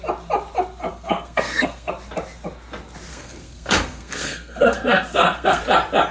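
People laughing hard in breathy, repeated bursts, about four to five a second, stopping for a moment midway. A sudden thump about three and a half seconds in is the loudest sound.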